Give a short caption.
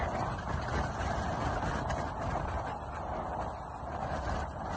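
Small open boat's motor running steadily while under way, mixed with rushing water and wind noise.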